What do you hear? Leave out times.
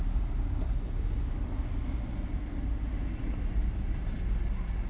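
Car driving through city traffic, heard from inside the cabin.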